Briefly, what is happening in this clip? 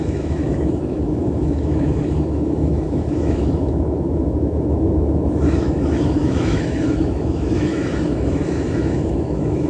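Spinning reel cranked in three short spells with pauses between, its gears and line giving a fine ticking whir: a stepped jig retrieve. A steady low rumble sits under it and is the loudest sound.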